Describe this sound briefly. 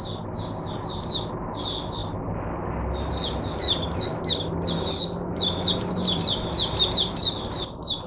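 Caged white-eye (mata puteh) singing: long runs of fast, high chirping notes in phrases, broken by a few short pauses.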